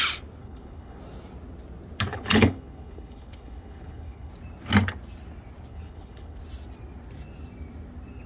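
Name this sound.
sprayer pump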